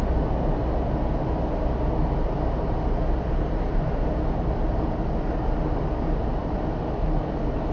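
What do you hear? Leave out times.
Steady low rumble inside the cabin of a Mazda2 with the 1.5-litre SKYACTIV-D turbodiesel, cruising in sixth gear at about 1500 rpm, engine drone mixed with tyre and road noise.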